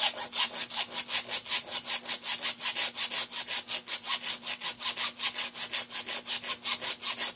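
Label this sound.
file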